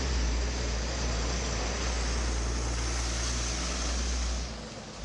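Heavy dump truck driving past close by: a loud, low diesel rumble with tyre and road noise. It starts abruptly and eases off about four and a half seconds in.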